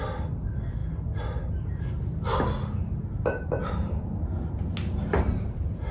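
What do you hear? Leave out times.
A lifter breathing hard under load during a set of double 16 kg kettlebell jerks.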